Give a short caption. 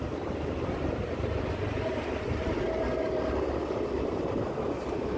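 Steady low rumble of a moving vehicle's engine and road noise, heard from on board while travelling along a road.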